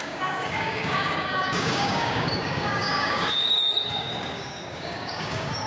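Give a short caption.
Indoor volleyball rally in a large, echoing gym: repeated thumps of the ball being struck, voices of players and spectators calling out, and sneakers squeaking on the court floor.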